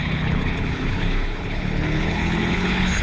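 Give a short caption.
Wind rushing over an action camera mounted on the outside of a car at speed, with the low note of a 2005 Subaru Impreza WR1's turbocharged flat-four engine underneath.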